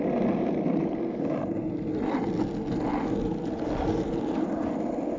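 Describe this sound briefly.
Skateboard wheels rolling over rough asphalt with a steady, loud rumble.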